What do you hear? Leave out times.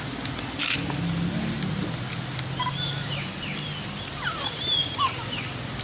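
Several short, high chirping calls over a steady low outdoor background.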